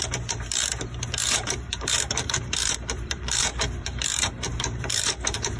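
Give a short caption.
Hand socket ratchet clicking in quick, uneven runs as a bolt on the front brake caliper assembly is turned out.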